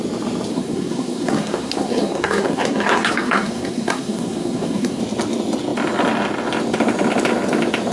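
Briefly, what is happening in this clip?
Ragdoll kittens at play, giving a few short, faint meows now and then, with scattered knocks and clicks from their scuffling and batting at plastic ring toys on a tile floor.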